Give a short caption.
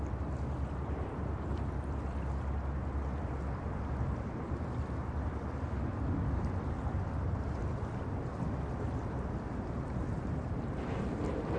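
Steady low rumble of road traffic, cars and trucks crossing a bridge, blended with the wash of moving river water.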